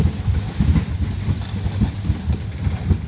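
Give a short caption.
Pickup truck driving over a rutted dirt road, heard from the open bed: a heavy, uneven low rumble with wind buffeting the microphone.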